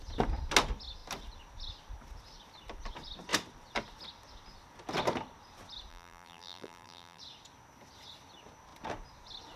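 Scattered plastic clicks and knocks from the front bumper cover and grille trim of a 2021 Hyundai Sonata N Line being worked loose by hand, with a cluster of louder knocks near the end. Birds chirp faintly in the background.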